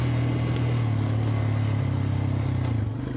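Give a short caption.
Honda 350 quad's single-cylinder four-stroke engine running under way on a rocky trail.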